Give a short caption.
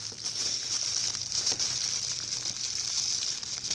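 A thin plastic bag crinkling and rustling as it is handled and cut open with scissors, with a few sharp snips along the way.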